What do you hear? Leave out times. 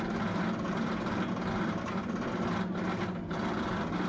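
Roller coaster lift mechanism hauling the train up a steep lift hill, heard from on board: a loud, steady mechanical drone with scattered clicks.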